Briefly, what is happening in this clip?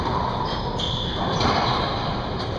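Racquetball rally: several sharp pops of the ball off racquets and the court walls, echoing in the enclosed court.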